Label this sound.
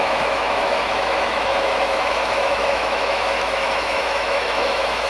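model train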